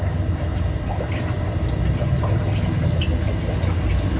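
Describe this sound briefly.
Aquarium water bubbling and trickling from the tank's filter and air line, with scattered small drip-like ticks over a steady low hum.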